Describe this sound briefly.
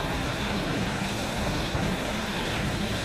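AgustaWestland HH-101A Caesar helicopter running with rotors turning, a loud, steady rotor and three-turbine engine sound.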